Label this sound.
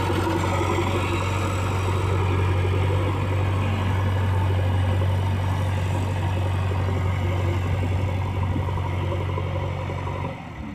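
backhoe loader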